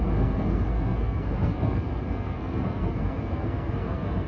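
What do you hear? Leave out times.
Yokohama Blue Line 3000S subway car running, heard from inside the car.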